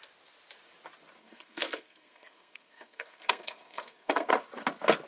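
Glass dome of a NuWave Oven Pro Plus being set back onto its base: a single knock about one and a half seconds in, then a quick run of hard clinks and knocks near the end as the dome is seated.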